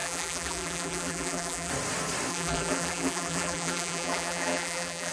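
Garden hose jet spraying water into and over a fuel tank and splashing onto concrete, a steady rushing hiss, as the tank is rinsed out to flush metal shavings from it.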